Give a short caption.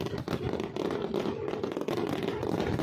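Fireworks barrage.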